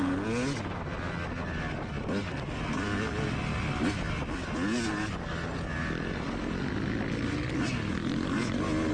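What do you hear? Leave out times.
Yamaha dirt bike's engine revving up and down while it is ridden hard along a rough dirt trail, its pitch rising and falling over and over.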